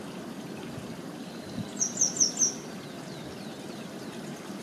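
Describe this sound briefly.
Water trickling and splashing over rocks, a steady hiss.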